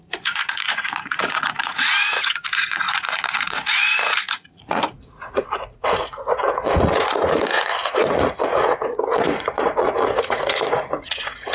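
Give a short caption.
Cordless screwdriver running to back T20 Torx screws out of the plastic headlight housing.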